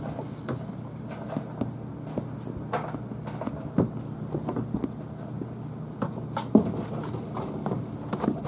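Kittens scampering and pouncing on a bare wooden floor and a carpeted cat tree: irregular light paw taps and thumps, the loudest one about six and a half seconds in.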